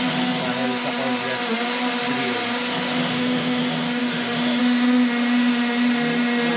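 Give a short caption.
Bosch cordless drill running steadily at one even speed while drilling a mounting hole for a window grill, its motor giving a constant whine.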